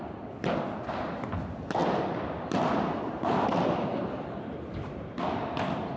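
Padel rally: the ball being struck with solid padel rackets and bouncing off the court and glass walls, a series of sharp pops about once a second, each echoing in a large hall.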